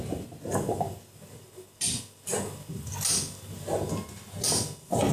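Plastic clicks and rustling handling as a washing machine inlet hose's plastic coupling is fitted back onto the machine's water inlet, with three sharper clicks in the second half.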